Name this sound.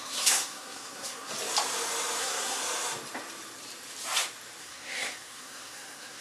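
water tap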